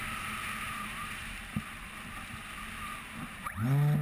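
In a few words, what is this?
RC plane motor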